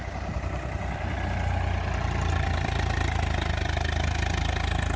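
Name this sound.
tractor engine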